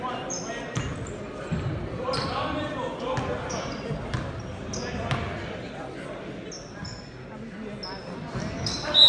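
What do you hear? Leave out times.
Indoor gym basketball game: a basketball bouncing on the hardwood floor and short sharp squeaks and knocks, over spectators' chatter echoing in the hall.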